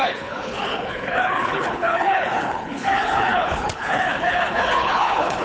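Several voices shouting and calling out over one another during a kickboxing bout, with one sharp smack of a blow landing about three and a half seconds in.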